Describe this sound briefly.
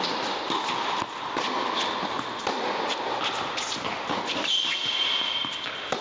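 Tennis balls struck by rackets and bouncing on an indoor hard court during a baseline rally.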